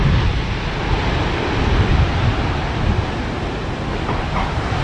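Sea surf washing along the shore under strong wind, with gusts buffeting the microphone in an uneven low rumble.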